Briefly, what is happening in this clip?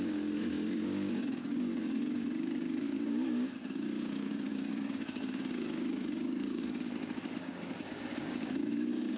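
Sherco 300 SE Factory two-stroke enduro engine revving up and down with the throttle.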